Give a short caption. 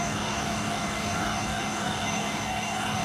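Tracked MLRS rocket launcher vehicle running steadily, its engine drone overlaid by a constant high whine from its machinery, during a reload of the launcher.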